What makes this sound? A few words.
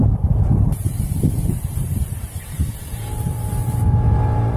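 spray gun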